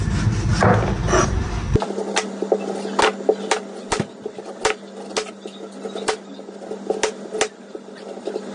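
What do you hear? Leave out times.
Chef's knife shaving the skin off a butternut squash on a wooden chopping board: irregular sharp knocks and clicks of the blade and squash against the board.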